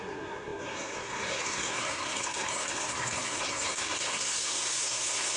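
Masala-coated small mackerel frying in hot oil in a pan: a sizzling hiss that starts about half a second in and grows louder as more fish are laid in.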